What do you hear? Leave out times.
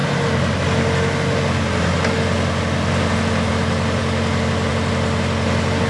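Case 580K backhoe loader's four-cylinder diesel engine running steadily while the backhoe boom is swung and raised, its note shifting several times as the load changes, with a steady whine that breaks off and returns a few times.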